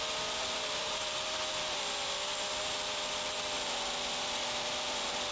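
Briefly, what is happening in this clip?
Brushless motors and propellers of a QAV250 racing quadcopter in flight, heard from its onboard camera: a steady whine of several tones that shift up and down a little, over a steady hiss.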